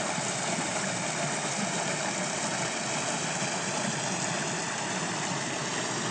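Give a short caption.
Small meadow brook running and trickling over a little step in its channel, a steady rush of water.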